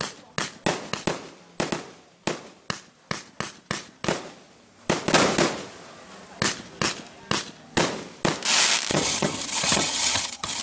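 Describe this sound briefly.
Aerial fireworks bursting in quick succession.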